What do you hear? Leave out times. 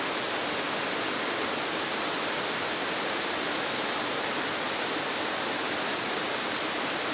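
Waterfall cascading over rock ledges: a steady, unbroken rush of falling water heard close up from the foot of the falls.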